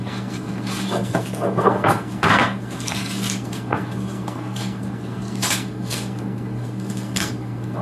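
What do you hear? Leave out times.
Clicks, taps and scrapes of a small metal-framed speaker driver being handled and worked by hand on a bench.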